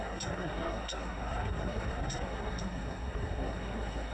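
Blacksmith lapwings calling: about five short, sharp, high-pitched notes at irregular intervals, over a steady low rumble.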